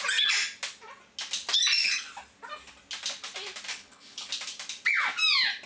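A table-tennis rally played back sped up: the ball clicks quickly off the paddles and table, mixed with squeaky, chipmunk-like sped-up voices. About four and a half seconds in there is a high squealing cry whose pitch falls steeply.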